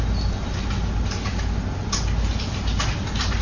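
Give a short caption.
Computer keyboard typing.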